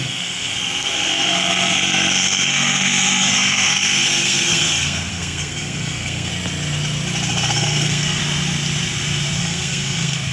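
A motor running with a steady low hum; a hiss rises about one and a half seconds in and drops away about five seconds in.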